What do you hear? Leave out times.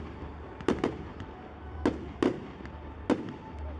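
Aerial fireworks bursting in rapid succession.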